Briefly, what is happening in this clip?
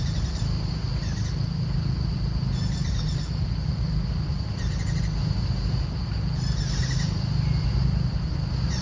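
Outdoor wildlife ambience.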